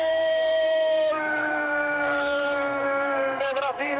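Football commentator's long drawn-out 'gooool' cry on one held note that sinks slowly in pitch, with a quick break for breath about a second in; ordinary commentary starts again just before the end.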